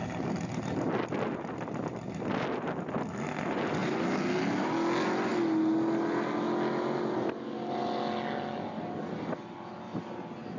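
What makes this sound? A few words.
race car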